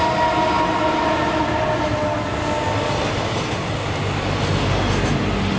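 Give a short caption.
JR Freight EF210 electric locomotive passing close by.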